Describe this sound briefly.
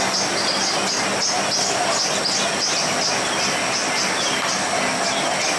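Morning chorus of many small birds chirping and twittering.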